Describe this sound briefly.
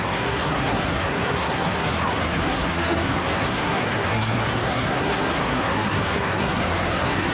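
Steady rain falling.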